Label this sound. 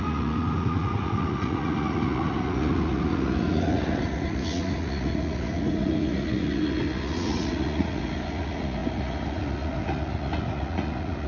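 train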